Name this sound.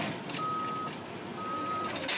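forklift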